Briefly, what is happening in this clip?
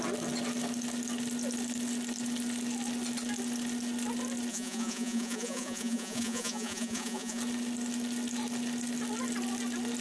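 Skinless longganisa sausages frying in hot oil in a nonstick pan, with a steady crackling sizzle over a constant low hum.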